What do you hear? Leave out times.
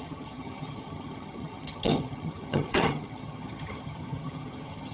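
A phone battery's foil casing and layers being peeled apart by hand: light crinkling and small clicks.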